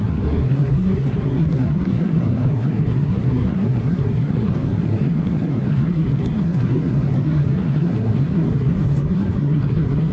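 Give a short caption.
Steady low drone inside the cabin of a Boeing 767-300 airliner on final approach, mostly engine and airflow noise, heard from a window seat beside the engine. It holds an even pitch and loudness throughout.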